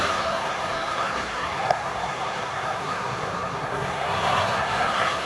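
Suzuki LT80 quad's small single-cylinder two-stroke engine revving up and easing off as it is ridden by near the start. It then keeps running at lower revs, less loud.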